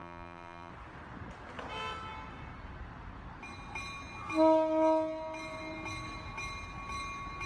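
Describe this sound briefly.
Horn of an approaching Coaster commuter train.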